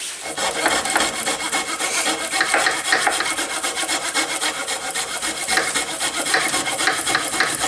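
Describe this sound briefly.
Jeweler's saw, a small coping-style frame saw with a fine blade, cutting out the waste between dovetail cuts in a wooden board. It rasps in quick, short strokes.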